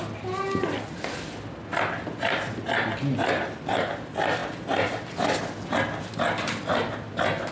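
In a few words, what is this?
scissors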